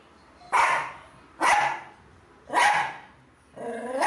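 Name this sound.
dog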